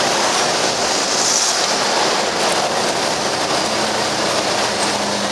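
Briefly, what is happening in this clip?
A MAN TGA truck's diesel engine and tyre and road noise, heard from inside the cab while driving. The engine note steps up and down in pitch a few times.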